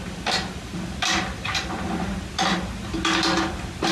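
Light, scattered taps on a snare drum head, about seven in four seconds with a quick cluster of three near the end, each leaving a short ringing tone from the head: the drum being tapped to check its tuning.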